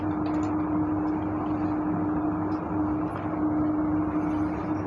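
Steady background noise with a constant low hum, and no clear writing sounds above it.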